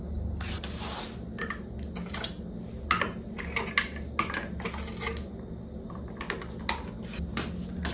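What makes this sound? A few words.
glassware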